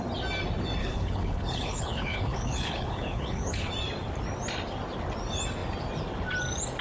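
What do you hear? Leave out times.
Small wild songbirds chirping and twittering, with many short high calls scattered throughout, over a steady low background rush.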